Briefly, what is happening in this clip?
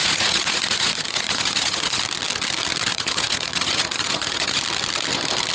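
Röder Sprotzel Box firework fountain burning with a steady hiss and dense crackling.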